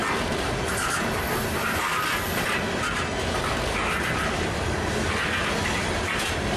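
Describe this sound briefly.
Loaded open-top coke hopper cars of a freight train rolling past close by: steady wheel-on-rail rumble with clickety-clack over the rail joints and brief high-pitched squeals now and then.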